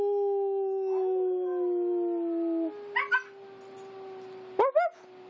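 Siberian husky howling: one long howl that rises quickly, then slides slowly down in pitch for about three and a half seconds. Short rising-and-falling yelps follow, twice.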